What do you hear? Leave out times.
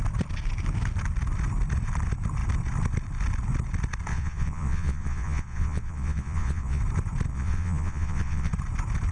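Loud, steady rumble of wind and road vibration on a handlebar-mounted camera as a mountain bike rides over rough dirt, grass and cobbles, with constant small jolts and rattle from the bumps.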